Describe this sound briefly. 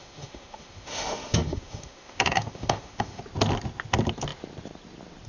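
A small metal barrel bolt on a homemade dog box door being slid and clicked, among knocks and rattles as the box door and panels are handled.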